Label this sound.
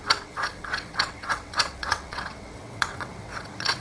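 ratchet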